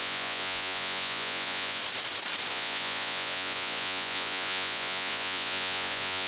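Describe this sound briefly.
Steady rain shower: an even, unbroken hiss of falling rain, with a few single drops ticking louder now and then.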